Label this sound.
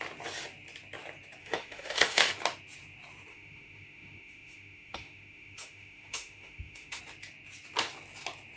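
scissors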